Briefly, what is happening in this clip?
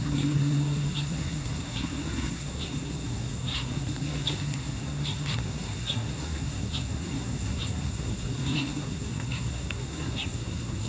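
Night chorus of calling animals.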